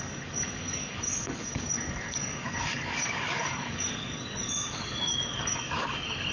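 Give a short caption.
Clicks and light knocks of a metal multi-tool being handled and pushed into a nylon pouch. Behind them are a steady high whine and faint high gliding calls.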